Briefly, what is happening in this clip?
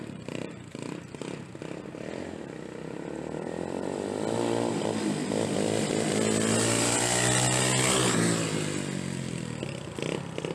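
Apollo DB-36 250cc dirt bike's four-stroke single engine running close up.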